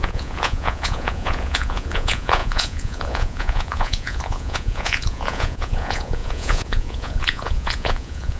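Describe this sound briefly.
Close-miked eating by hand: wet chewing, lip smacks and many sharp mouth clicks, with crunchy bites, as spicy saucy food is eaten with the fingers.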